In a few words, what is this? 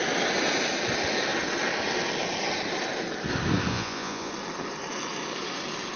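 gas torch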